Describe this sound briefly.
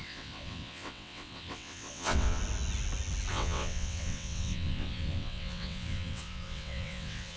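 Outdoor ambience with faint bird chirps.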